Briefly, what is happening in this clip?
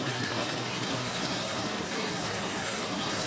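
Water spraying from a garden hose.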